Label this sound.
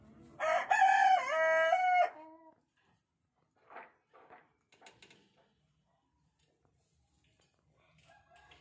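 rooster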